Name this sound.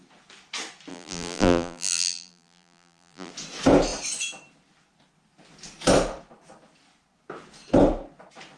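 throwing knife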